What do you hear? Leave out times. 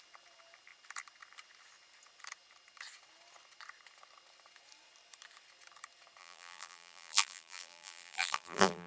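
Scattered clicks, taps and light rattles of hard plastic parts as a ShurFlo RV water pump's new pressure switch is handled and fitted into the pump housing.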